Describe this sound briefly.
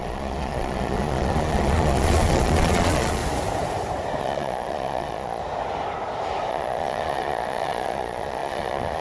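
Rebuilt Merchant Navy class steam locomotive 35028 Clan Line running through at speed with its train.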